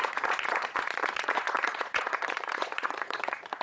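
Audience applauding with many hands clapping densely, thinning out toward the end.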